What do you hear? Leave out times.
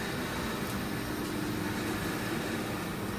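ELGI 25 HP air compressor running steadily inside its enclosure: a constant mechanical drone with a steady hum.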